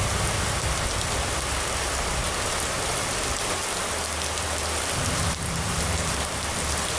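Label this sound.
rain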